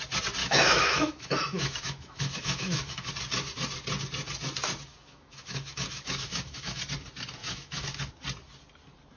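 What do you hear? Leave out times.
Radish being grated on a metal box grater: quick, rhythmic rasping strokes against the blades, stopping briefly a few times.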